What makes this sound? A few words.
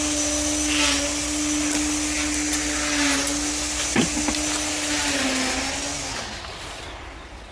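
motor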